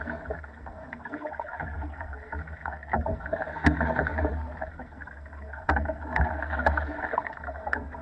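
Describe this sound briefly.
Water sloshing and splashing against the hull of a small rowboat under way on choppy water, rising and falling in irregular surges, with frequent small knocks and a low rumble throughout.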